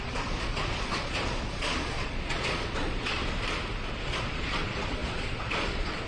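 Footsteps on a hard floor: irregular soft clicks, about one every half second to a second, with the sharpest one near the end, over a low steady hiss.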